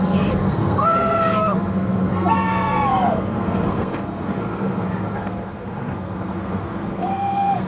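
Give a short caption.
Test Track ride vehicle running at speed on the high-speed loop.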